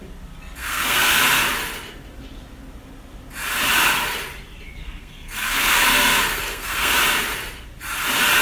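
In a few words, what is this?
sewing machine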